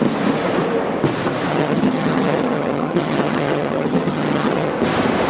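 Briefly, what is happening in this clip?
Aerial firework shells bursting in rapid, unbroken succession, one sharp report running into the next.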